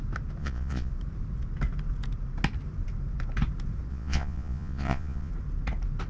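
Irregular light clicks and taps of small hard parts and tools being handled while a graphics card is taken apart and cleaned, a few a second and of uneven strength, over a steady low hum.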